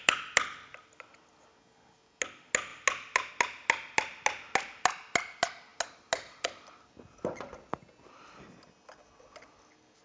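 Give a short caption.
A hammer tapping a steel punch to drive the piston out of a Polaris Sportsman 850 front brake caliper, metal on metal with a short ring after each blow.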